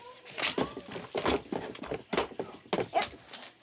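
Paper inserts and cardboard packaging being handled and folded: a string of irregular sharp rustles and crinkles.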